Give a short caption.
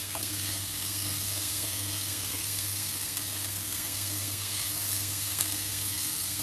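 Sliced pork frying in hot oil with shallots in a nonstick wok, sizzling steadily while a spatula stirs and scrapes it around the pan.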